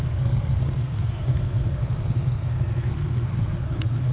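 Loud, steady low rumble without a clear beat or pitch.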